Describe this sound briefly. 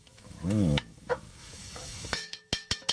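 Bacon, onions and garlic sizzling in a cast-iron Dutch oven while a wooden spatula stirs and scrapes through them.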